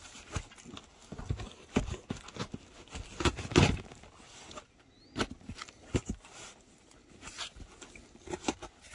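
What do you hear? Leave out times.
Cardboard shipping box being handled and opened: irregular scraping and tearing of packing tape and cardboard, with a few louder rips scattered through.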